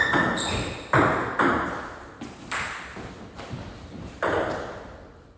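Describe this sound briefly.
Table tennis ball clicking off paddles and bouncing on the table.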